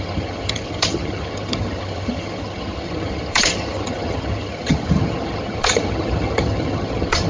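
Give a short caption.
Dry sticks snapping by hand.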